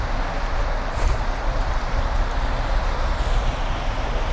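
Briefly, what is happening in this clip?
Steady outdoor city ambience: a low rumble under a broad hiss.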